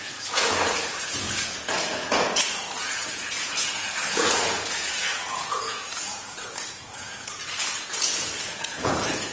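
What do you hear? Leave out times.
A man's raw, wordless vocal noises, in short breathy bursts, some voiced, mixed with wet slaps and knocks of clay and paint being worked over his head and body.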